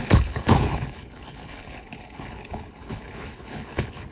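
Packaging crinkling and rustling as a shipping mailer is torn open and a plastic-wrapped item is pulled out. The loudest crackles come in the first second, followed by softer rustling and a few small crackles.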